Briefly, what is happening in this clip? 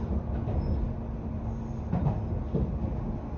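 Echizen Railway electric railcar running, heard from inside the car: steady rumble and motor hum with wheels clicking over rail joints.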